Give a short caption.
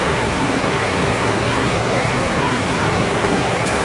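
Steady, even hiss of background noise with no distinct event.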